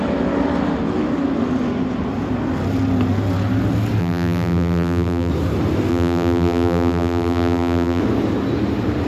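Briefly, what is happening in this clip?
A pack of BriSCA F1 stock cars, big V8 engines, running together around the oval in a loud, steady engine din with the pitch wavering as the drivers work the throttles.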